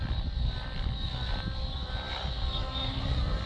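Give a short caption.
Nitro-fuelled radio-controlled 3D aerobatic helicopter in flight: its glow engine and main rotor run continuously, the engine tones wavering up and down in pitch as it manoeuvres.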